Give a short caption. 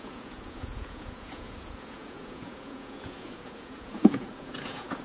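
Honeybees buzzing faintly around an opened hive.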